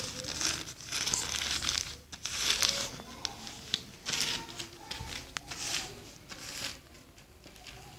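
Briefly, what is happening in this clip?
Newspaper being folded and creased by hand, the paper crinkling and rustling with short sharp crackles as the folds are pressed flat.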